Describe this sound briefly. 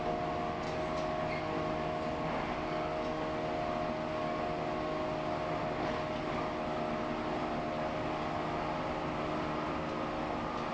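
JNR 183/189 series electric multiple unit running at speed, heard from the vestibule deck: a steady high-pitched traction motor whine over constant rolling noise.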